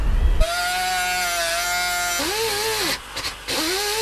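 Air-powered shears cutting corrugated metal roofing sheet. A steady high-pitched whine starts about half a second in and holds for about two seconds. Then come two shorter whines that rise and fall in pitch, with a brief dip between them.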